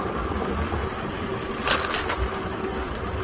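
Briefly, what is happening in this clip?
Wind buffeting the microphone and tyre rolling noise from a moving bicycle, under a faint steady hum.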